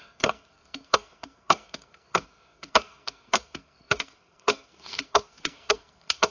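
Axe chopping into a log: a steady run of sharp, hard strikes, each blow about half a second to two-thirds of a second after the last, some followed by a lighter knock.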